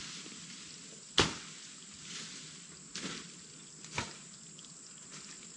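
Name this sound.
insects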